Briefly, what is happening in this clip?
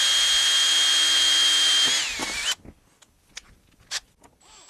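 Cordless drill drilling through a thin metal plate.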